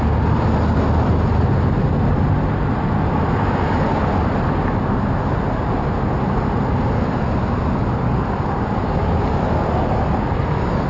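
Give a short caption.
Road traffic driving past on a busy multi-lane road: a steady rush of tyres and engines.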